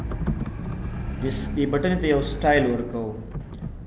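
Computer keyboard typing: a quick run of key clicks in the first second and a half, then a voice speaking briefly, louder than the keys.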